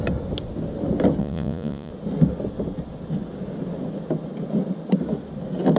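Water splashing and irregular knocks and bumps against a kayak as a big blue catfish is wrestled alongside the boat, over a low rumble of handling noise. The loudest knock comes right at the start.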